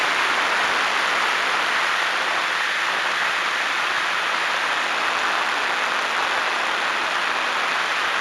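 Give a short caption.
Onboard recording of a HobbyZone Super Cub RC plane in flight: a loud, steady rush of wind and propeller noise from its electric motor.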